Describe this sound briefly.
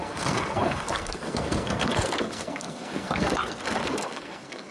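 Thin ice cracking and crunching, with water sloshing, as a wader breaks through it in uneven steps.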